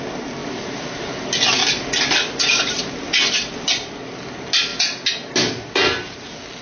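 A metal spoon scraping and clinking against a metal colander as chopped onion and tomato are scooped onto greens in a pan: a run of quick strokes starting about one and a half seconds in, over a steady background hiss.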